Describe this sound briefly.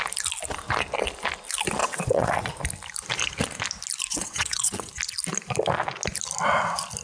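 Close-miked eating: crunching and squishy, wet chewing of fried snack food in quick clicky bites.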